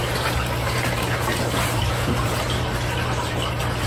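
Steady rushing background noise with a low hum, and faint rustling as sheets of paper are handled at the lectern.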